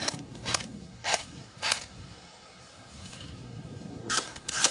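Airsoft rifle fired single shot by single shot: four sharp cracks about half a second apart, then after a pause a quick burst of several more near the end.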